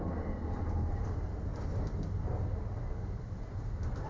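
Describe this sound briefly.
Heritage electric tram running along its track, heard from inside the car: a steady low rumble with scattered clicks and knocks throughout.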